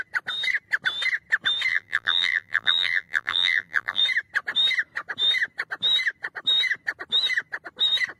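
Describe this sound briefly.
Grey francolin calling loudly.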